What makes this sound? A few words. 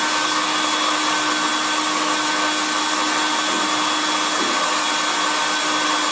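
blender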